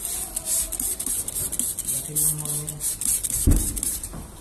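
Hand spray bottle squirting a mist of water onto a car's side window glass in quick repeated bursts, wetting the glass for window-tint film. A single loud thump comes near the end.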